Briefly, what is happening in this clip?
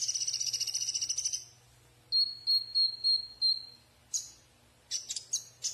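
Caged male Van Hasselt's sunbird (konin) singing.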